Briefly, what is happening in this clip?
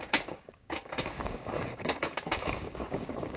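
Charcoal briquettes dropped by hand into a metal chimney starter, each landing as a short sharp clack at irregular intervals, over the rustle of the paper charcoal bag.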